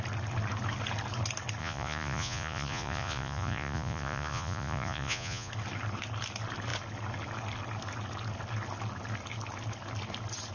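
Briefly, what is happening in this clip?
Thick coconut-milk curry bubbling and popping in a pan as it simmers down to thicken, with a spoon stirring through it at times. A steady low hum runs underneath.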